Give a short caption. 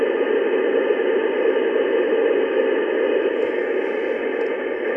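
Steady FM receiver static from an Icom IC-9700's speaker, tuned to the ISS voice repeater's UHF downlink, with no one talking through the repeater.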